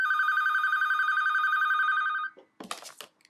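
A telephone ringing: one warbling, trilling ring lasting a little over two seconds. A brief clatter follows as the handset is picked up.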